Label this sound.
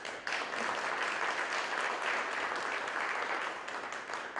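applause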